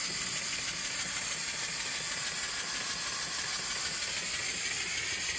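Steady hiss of escaping steam from a wood-fired vertical steam boiler and its running steam engine.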